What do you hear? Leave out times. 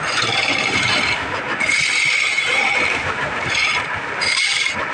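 Wooden spindle turning on a wood lathe while a hand-held chisel cuts along it.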